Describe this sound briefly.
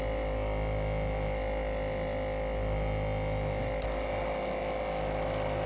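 LCD screen separator machine humming steadily.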